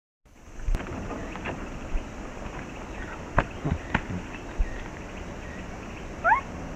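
Steady hiss from a camera's microphone with a few sharp clicks about three and a half and four seconds in, as a Japanese macaque moves right up against the camera. Near the end there is one short call that rises in pitch.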